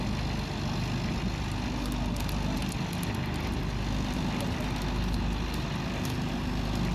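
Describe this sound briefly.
A fishing boat's engine running steadily, with wind and water noise over it.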